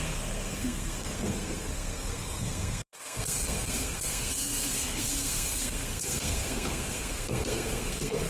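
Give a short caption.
Bottle labeling machine at work.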